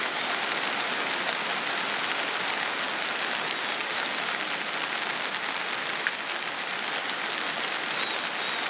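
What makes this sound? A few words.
rain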